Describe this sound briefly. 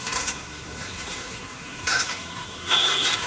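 Vehicle horns honking from street traffic.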